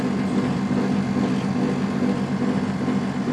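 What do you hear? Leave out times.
Outdoor unit of an Amazon Basics 1-ton split air conditioner running, its compressor and fan giving a steady low hum and making a lot of sound. The owner blames the noise on the unit being installed without rubber shock absorbers.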